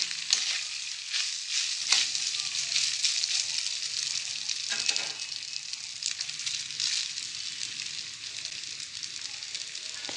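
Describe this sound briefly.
Cooked rice sizzling as it is added by hand to hot ghee and whole spices in a pan and stirred, with a number of short clicks and scrapes from the stirring.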